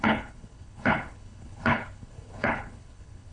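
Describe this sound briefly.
Chef's knife slicing a yellow crookneck squash into rounds, each cut ending in a knock on a wooden cutting board.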